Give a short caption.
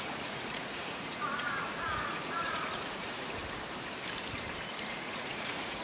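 A small bell jingling in a few brief, high tinkling bursts, over a steady background hiss.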